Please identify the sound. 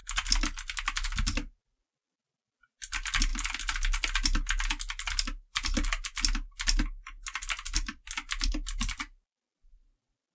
Keyboard Typing
typing, Keyboard